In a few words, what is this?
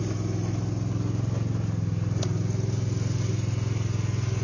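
engine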